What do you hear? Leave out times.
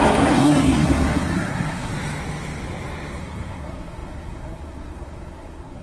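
A diesel multiple-unit train passing over the level crossing close by: the noise of its wheels and engine.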